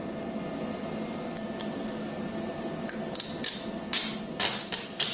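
Protective masking film being peeled by hand off a cast acrylic sheet: a run of short crackling rips, faint at first about a second in, then louder and closer together toward the end.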